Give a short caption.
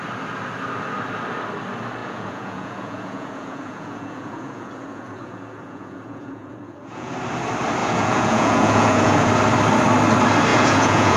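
Large metal lathe running with a steady mechanical rumble that eases off.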